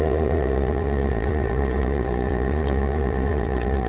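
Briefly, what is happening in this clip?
Jabiru light-sport aircraft engine and propeller idling steadily while taxiing, heard from inside the cockpit.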